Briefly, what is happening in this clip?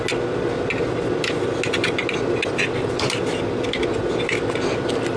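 Irregular sharp clicks and taps of a thin sheet-metal shield and circuit boards being handled and knocked together, over a faint steady hum.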